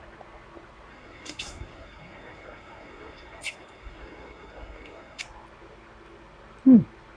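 A person eating soft rice and fish by hand, chewing quietly with a few short wet lip smacks, then a loud falling "hmm" of approval about six and a half seconds in. A faint steady hum sits under it.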